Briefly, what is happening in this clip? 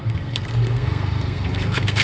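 Several cats eating dry kibble and wet food off a plastic bag: small irregular crunching and clicking.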